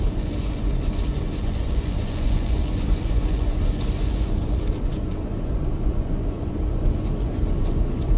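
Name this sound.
car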